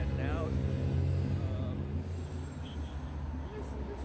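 Road traffic on a busy street: a steady rumble of passing cars.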